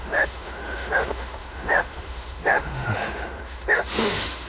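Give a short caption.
A dog barking repeatedly.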